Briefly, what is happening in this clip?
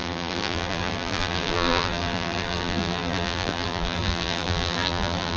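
Batter-coated onions deep-frying in hot oil over a wood fire: a steady sizzle with scattered crackles and pops.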